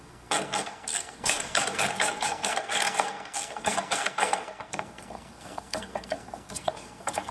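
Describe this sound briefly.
Rapid mechanical clicking and rattling of tools working the fasteners and fittings on top of an aluminium car fuel tank. It comes in two long runs with a short lull between them.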